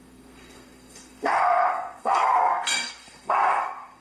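A dog barking three times, loud, each bark lasting about half a second.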